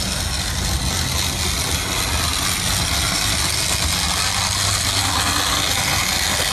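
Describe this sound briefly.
Playcraft model locomotive running around a small loop of track: its electric motor and gearing making a steady mechanical whirr that swells and fades as it circles.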